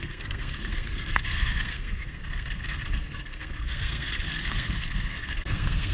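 Fishing boat running across open water: wind buffeting the microphone over a steady motor note. About six seconds in, a louder rush of water spraying along the hull.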